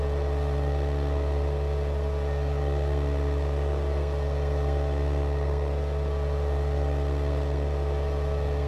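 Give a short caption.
Steady electrical hum: a low drone with several higher steady tones above it, unchanging and with no speech.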